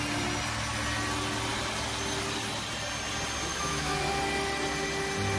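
Electric wood trimmer (compact router) running at full speed and cutting into the wooden door to make the pocket for the lock. It gives a steady high whine over the noise of the cut.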